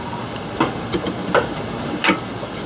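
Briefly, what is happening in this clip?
A steel pry bar clinking against the engine and transaxle castings.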